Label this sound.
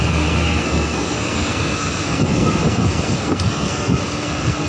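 diesel engine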